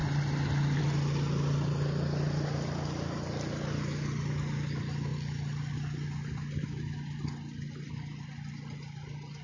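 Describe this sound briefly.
Floodwater trickling and lapping.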